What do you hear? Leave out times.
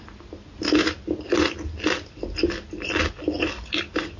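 A person chewing raw red bell pepper.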